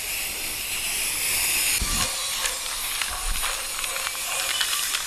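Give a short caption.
Aerosol spray-paint can hissing as blue paint is sprayed across a plywood sheet.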